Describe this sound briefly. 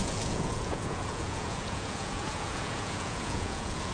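Storm sound of strong wind gusting hard, over a steady low rumble of thunder.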